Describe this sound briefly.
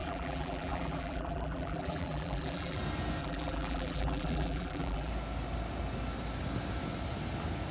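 Heavy diesel machinery running steadily: a hydraulic excavator and the pump engine of a sand-dredging barge, a continuous rumble with a few faint steady tones.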